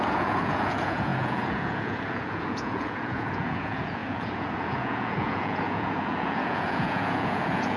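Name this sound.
traffic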